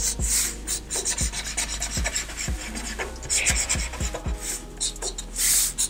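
Black felt-tip marker scratching on paper in short, quick strokes, a few a second, as fur lines are inked. It is faint.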